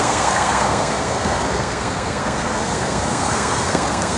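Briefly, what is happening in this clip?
Swollen floodwater creek rushing loudly.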